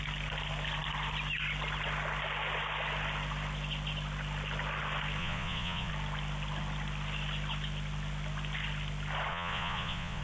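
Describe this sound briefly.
Outdoor ambience: bursts of high chirping animal calls come and go over a steady low hum.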